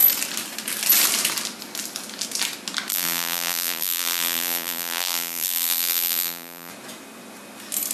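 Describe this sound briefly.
Unpacking noises.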